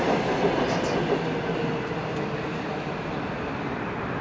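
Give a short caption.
Seoul Metro Line 2 subway train running past on the track, its wheels clattering over the rail joints, with a whine underneath that slowly drops in pitch.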